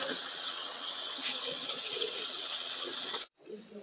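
Breadfruit slices frying in hot oil in a pan: a steady sizzle that grows a little louder about one and a half seconds in, then cuts off suddenly near the end.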